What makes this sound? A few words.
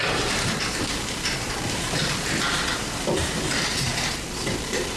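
video soundtrack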